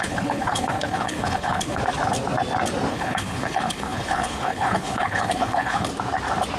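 Duck curry cooking in a covered pot on a wood-fired clay stove: dense, irregular crackling and popping.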